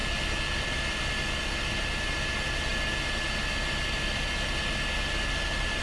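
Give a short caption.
Helicopter engine and rotor heard inside the cabin in flight: a steady drone with a constant high whine over a low rumble.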